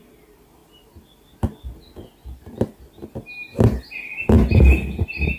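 Hand-embroidery needle and thread pulled through taut cotton fabric in a wooden hoop: a run of short ticks and taps, the loudest about four and a half seconds in. Birds chirp in the background.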